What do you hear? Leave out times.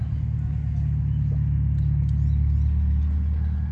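A steady low rumble throughout.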